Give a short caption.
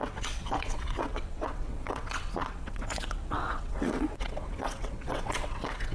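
Close-miked eating of spicy malatang: steady wet chewing and biting with many short smacking clicks, broken by several louder slurps.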